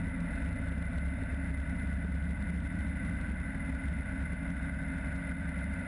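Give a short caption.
Motorcycle riding at a steady highway speed: the engine runs evenly under loud, steady wind rush and road noise on the bike-mounted camera's microphone, with no revving or gear changes.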